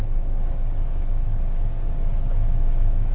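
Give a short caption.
A car engine idling, heard from inside the stationary car's cabin: a steady low rumble with a faint steady hum over it.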